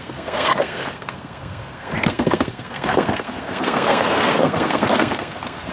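Wet plastic tarp rustling and crinkling in irregular bursts as it is pulled back off stacked firewood, with a short low-pitched sound a little over two seconds in.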